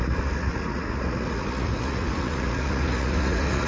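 A Fiat pickup approaching along the road and pulling up: a low engine and tyre rumble that grows steadily louder.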